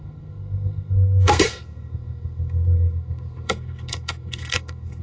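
A single loud air rifle shot about a second in, followed by a run of quieter sharp clicks and knocks from handling the rifle.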